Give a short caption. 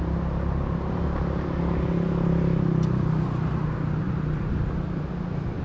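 Road traffic: a steady rumble of passing vehicles.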